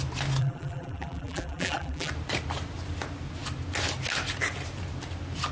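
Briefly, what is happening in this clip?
A tarot deck being shuffled by hand: a run of irregular, quick card clicks and flicks.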